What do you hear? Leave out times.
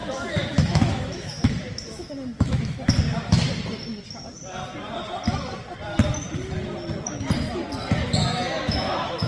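A basketball being dribbled on a hardwood gym floor in repeated sharp bounces during live play, mixed with players and spectators talking and calling out in a large gym hall.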